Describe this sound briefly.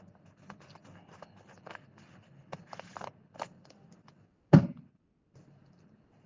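Handling noises close to the microphone.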